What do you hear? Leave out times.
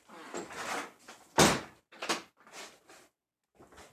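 Rustling and scraping of a handheld phone being carried with its lens covered.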